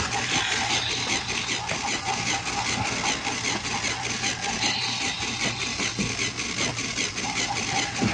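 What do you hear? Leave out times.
A small motor running steadily with a fine, rapid clicking throughout.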